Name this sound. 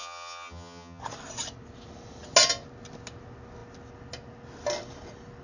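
metal casing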